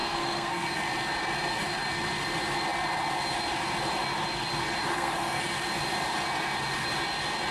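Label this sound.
jet engine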